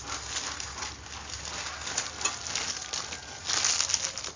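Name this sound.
cracker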